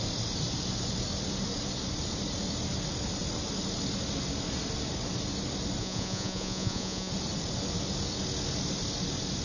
Recorded with Zoom IQ7 and IPhone SE2020 and then trimmed and volume adjusted from larger file with Goldwave on the PC. On a lazy breezy Saturday on the front porch in Atchison KS. Neighbor kids from the nextdoor apartment play in their entryway. Bugs, crickets and anual cicadas active during most of the day are heard, along with some birds toward the end. A few cars go by on what is a pretty busy street during the week. Occasionally the thin-walled square metal down-spout bangs the porch rail near me in a wind that occasionally comes gusting around the house.